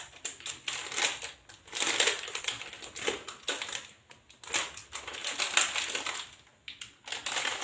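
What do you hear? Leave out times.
Plastic bag and food wrapping rustling and crinkling in irregular bursts as a packed meal is unwrapped by hand.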